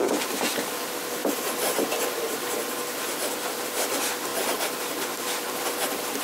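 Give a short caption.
Medium fountain pen nib scratching faintly across notebook paper as cursive letters are written.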